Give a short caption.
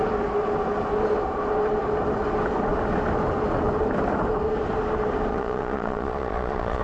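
Electric bike's motor whining at a steady pitch under power while riding at speed, over a steady rush of wind and tyre noise.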